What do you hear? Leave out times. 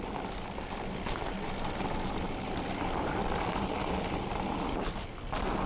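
Specialized Turbo Levo electric mountain bike ridden along a dirt trail.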